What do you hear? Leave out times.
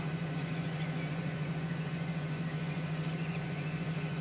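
A steady low hum with faint room noise, made up of several even tones.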